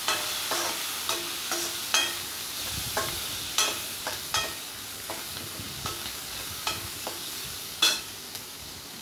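Diced vegetables sizzling as they fry in oil in a kadai, stirred with a spoon that scrapes and knocks against the pan every half second to a second. The loudest knock comes near the end.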